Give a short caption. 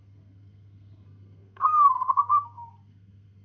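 Zebra dove (local perkutut) cooing.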